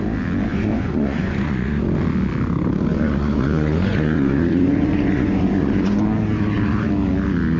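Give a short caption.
Dirt bike engine, heard from on the bike, revving up and down continuously as the throttle is worked and gears are changed around the track, with rushing noise over it.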